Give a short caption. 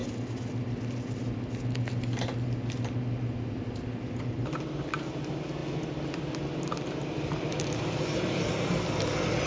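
Caribbean spiny lobster tail shells clicking and crackling as they are handled and twisted on a wooden cutting board.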